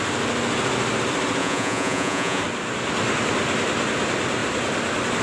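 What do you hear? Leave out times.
Multi-head computerized embroidery machine (Liberty) running steadily, its needle heads stitching, a continuous mechanical running noise.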